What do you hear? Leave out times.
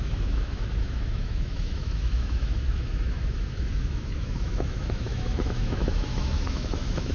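Rainy outdoor ambience: a steady low rumble under a faint hiss of rain, with a few light scattered ticks.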